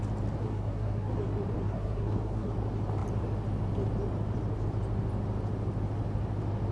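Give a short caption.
A steady low hum under constant background noise.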